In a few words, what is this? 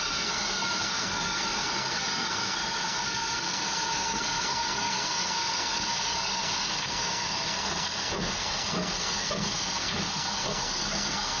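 steam locomotive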